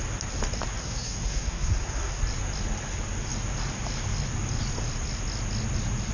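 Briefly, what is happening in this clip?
Insects trilling steadily in the scrub.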